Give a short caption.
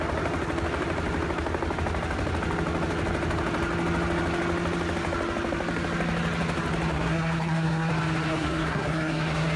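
Bell 47G-3B helicopter flying low past and overhead: the rapid chop of its two-blade main rotor over the steady drone of its piston engine.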